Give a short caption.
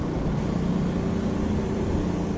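Steady low rumble of city traffic, with a droning engine hum.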